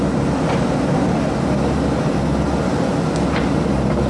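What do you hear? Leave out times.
JCB backhoe loader's diesel engine running steadily under digging load as the backhoe arm works. A few sharp knocks of the bucket and rocks are scattered through it.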